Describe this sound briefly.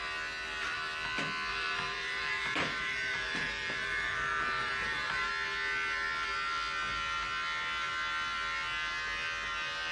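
Corded electric hair clipper running with a steady buzz while cutting hair at the back of the head.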